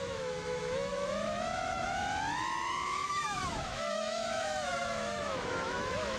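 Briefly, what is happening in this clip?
Five-inch FPV racing quadcopter's brushless motors (Lumenier 2206 2300KV on 4S with tri-blade props) whining as heard from the onboard camera, the pitch rising and falling constantly with throttle through flips and turns, over a rush of prop wash.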